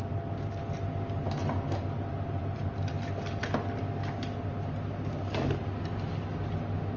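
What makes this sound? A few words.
tool handling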